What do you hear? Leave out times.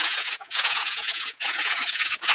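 Sandpaper rubbed by hand along a thin wooden strip: long rasping strokes with short pauses between them.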